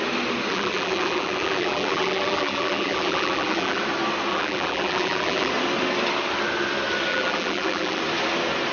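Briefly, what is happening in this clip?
Several motorcycle engines running hard as the riders circle the vertical wooden wall of a well-of-death drum. The drone is loud and steady, with small rises and falls in pitch.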